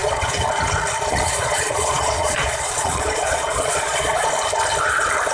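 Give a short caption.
Aquarium filter running faintly, with a steady low trickle of water.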